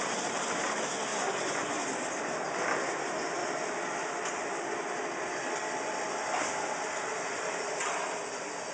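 Manual band saw log cutter for toilet and kitchen paper rolls running as paper logs are fed through the blade: a steady mechanical din with a few faint knocks.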